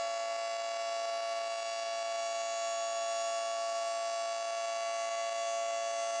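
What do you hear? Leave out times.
Federal Signal 2T22 dual-tone electromechanical siren sounding a steady, loud alert, its two close pitches held together at full speed with no rise or fall.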